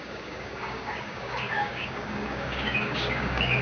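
A low steady background rumble that slowly grows louder, with scattered short high chirps, like small birds, over it.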